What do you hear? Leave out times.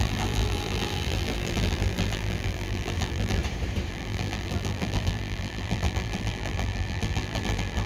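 EF210 electric freight locomotive hauling a delivery of unpowered Tobu N100 series cars past at speed.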